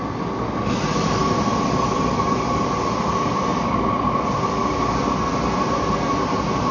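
Gas torch burner running with a steady rushing hiss as it heats an aluminium wheel barrel, expanding the hoop so the wheel centre can be seated. A steady high-pitched tone runs underneath, and the hiss thins out briefly twice.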